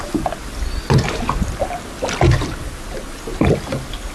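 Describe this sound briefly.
Small boat rocking at sea: water slapping and knocking against the hull in several irregular low thumps.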